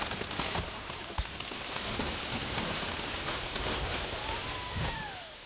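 A large buttressed tree crashing down through the forest: a long dense rush of breaking branches and thrashing leaves with sharp wood cracks, dying away about five seconds in. A short high call falling in pitch is heard just before the crash fades.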